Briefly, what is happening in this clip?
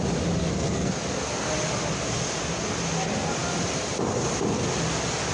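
Steady hubbub of a large crowd in a wide open courtyard, a dense rush of many distant voices and movement.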